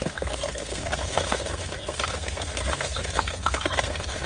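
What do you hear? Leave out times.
A large brood of ducklings crowded in an aluminium basin, peeping and chirping over one another in a constant busy chorus.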